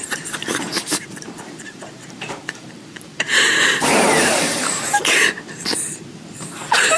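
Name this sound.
vacuum cleaner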